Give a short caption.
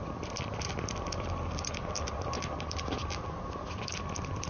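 Newborn kitten suckling on a finger: faint, irregular wet clicks and smacks from its mouth, coming in runs with short pauses.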